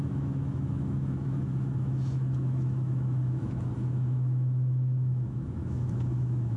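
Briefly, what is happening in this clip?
Supercharged 3.0-litre V6 of an Audi S4 B8 with an X-pipe exhaust and APR intake, heard from inside the cabin while cruising at a steady motorway pace: a steady low drone.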